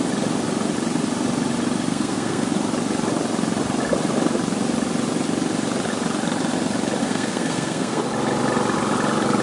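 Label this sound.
engine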